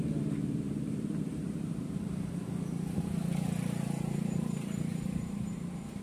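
A road vehicle's engine running nearby, a steady low hum that slowly fades over the last few seconds as it moves off.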